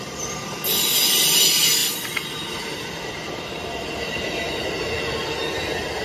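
LEGO toy train with its cars rolling along plastic track past the camera, making a steady rolling rattle and motor whir. About half a second in there is a louder hissing rush that lasts about a second.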